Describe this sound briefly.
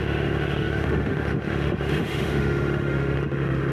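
A motor vehicle's engine running steadily at cruising pace.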